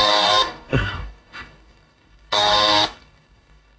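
Electric doorbell buzzer sounding twice, each ring a steady buzz of about half a second, with a short knock between them about a second in.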